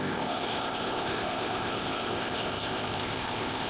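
Steady car noise heard from inside a moving car's cabin: engine and road noise with a faint constant hum.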